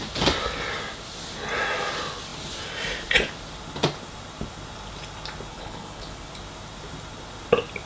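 A man breathing and sniffing, with a few short clicks in between.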